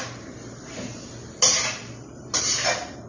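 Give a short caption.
Shrimp and cabbage stir-frying in a wok.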